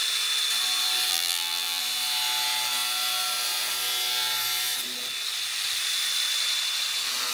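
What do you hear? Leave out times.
Power tool cutting through a car's rear bumper: a continuous rasping cut over a steady high motor whine, its pitch shifting as the blade takes load.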